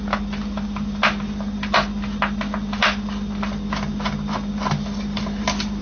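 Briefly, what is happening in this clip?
Small screwdriver working screws out of a plastic case: irregular light clicks and ticks, a few louder, over a steady low hum.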